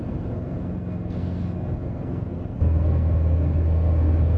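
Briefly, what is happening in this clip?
Socata TB10 Tobago's engine and propeller droning steadily, heard inside the cabin in flight.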